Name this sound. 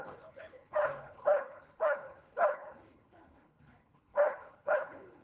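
dog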